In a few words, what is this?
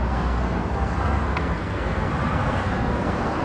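traffic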